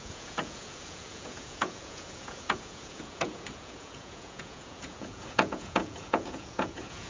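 Irregular sharp knocks and clicks of hard plastic being handled: the plastic bow deck cap and trim of a Coleman HDPE canoe being worked loose by hand, with a quick run of several knocks near the end.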